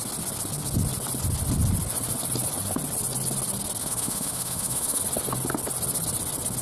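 Headlight-restoration polishing pad (the second, finer pad of a Rain-X kit) rubbed side to side over the yellowed, hazy plastic headlight lens of a 2002 Jaguar S-Type: a soft, steady scrubbing hiss with a few light clicks.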